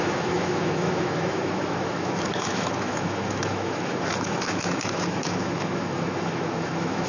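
Guinea pig biting and chewing fresh grass blades: sharp, crisp clicks of the bites, a few about two and a half seconds in and a quick run of them around the middle, over a faint steady hum.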